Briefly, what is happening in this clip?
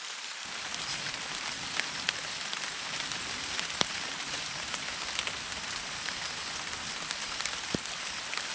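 Steady rain falling on leaves, with scattered drops tapping.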